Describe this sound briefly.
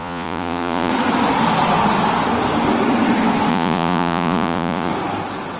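A car passing by.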